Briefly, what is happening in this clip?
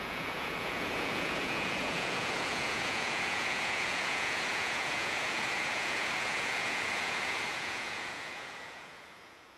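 E7 series Shinkansen running through the station at speed without stopping.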